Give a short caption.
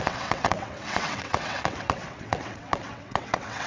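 Fireworks going off: rapid, irregular sharp bangs and crackles in quick clusters, with hissing between them.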